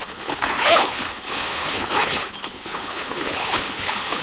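The zipper of a Ryobi UTB4 medium fabric tool bag being pulled open along the top of the bag, a long scratchy zip.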